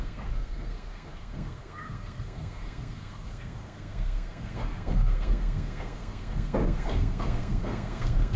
het remmen (vangen), het aankoppelen van het rad, het vervang er af (de remmen los) en het malen
the windmill is connected for turning the water
Leiden, The Netherlands, 9 July 2011